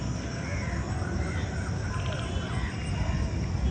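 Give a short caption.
Rural outdoor ambience: a steady high insect drone over a low steady rumble.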